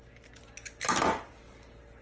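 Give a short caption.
Utility knife cutting the rubber jacket of a power cable: faint, scattered scrapes and small clicks of the blade on the cord.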